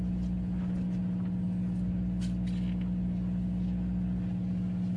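Fishing boat's engine running with a steady, low hum that does not change. A couple of faint clicks come about halfway through.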